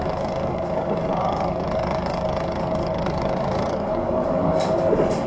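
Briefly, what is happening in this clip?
Hino Blue Ribbon II city bus heard from inside.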